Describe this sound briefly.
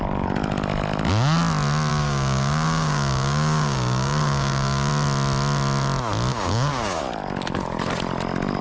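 Top-handle chainsaw idling.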